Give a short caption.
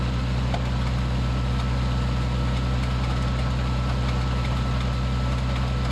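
Avro Shackleton's Rolls-Royce Griffon piston engines running on the ground after start-up, a loud low drone.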